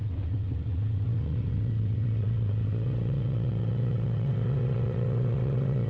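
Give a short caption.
Cruiser motorcycle engine running steadily at road speed.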